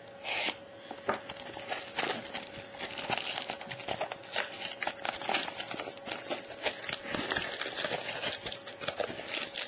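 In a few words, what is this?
card wrapper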